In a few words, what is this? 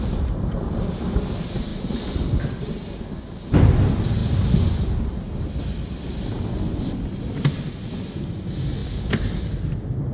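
wolf howl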